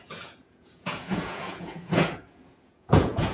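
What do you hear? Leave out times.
Electric oven door opening, a metal muffin pan clattering onto the oven rack, and the door shutting: a string of separate knocks and clatters.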